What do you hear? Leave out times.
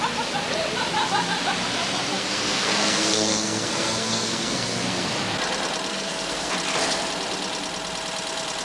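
A car engine running.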